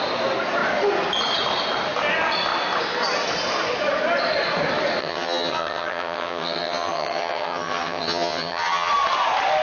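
Basketball game sounds in a large, echoing gym: sneakers squeaking sharply and briefly on the hardwood court again and again, and a ball being dribbled, over a constant murmur of crowd voices. A voice calls out near the end.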